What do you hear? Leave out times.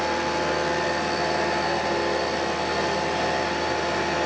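Steady drone of fire-brigade vehicle engines and machinery running.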